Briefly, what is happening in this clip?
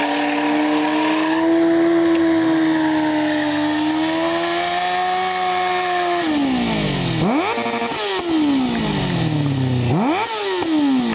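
Sport motorcycle engine revved up and down.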